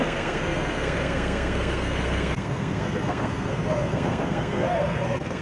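Street traffic noise with vehicle engines running and idling, under faint indistinct voices.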